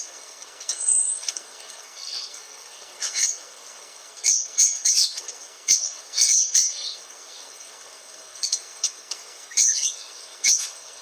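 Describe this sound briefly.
Lovebirds calling.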